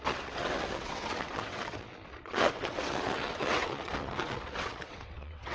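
Dry leaves crunching and rustling underfoot as someone walks between logs: an irregular run of crackles, with one sharper crunch a little under three seconds in.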